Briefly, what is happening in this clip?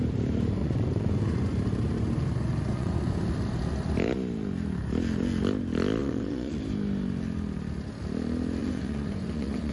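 Small motorcycle engines running at low speed, their pitch rising and falling with the throttle several times.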